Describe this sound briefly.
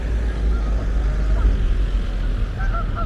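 Geese honking in short, scattered calls.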